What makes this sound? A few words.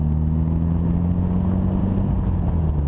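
car engine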